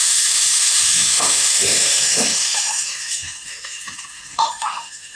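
Yellow noodles with pork mince sizzling in a hot nonstick wok while two spatulas stir and scrape them. The sizzle fades away over the second half, and two short knocks come near the end.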